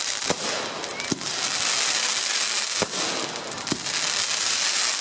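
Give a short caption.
Weco Coroner compound firework battery firing its shots in quick succession.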